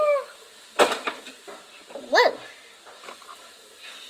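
A child's high voice calling a short held "woo" that falls at its end, then a single knock about a second in, then a short "whoa" rising and falling in pitch.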